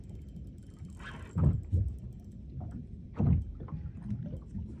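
Water sloshing against a small fibreglass boat's hull over a steady low rumble, with two louder slaps about one and a half seconds in and again about three and a half seconds in.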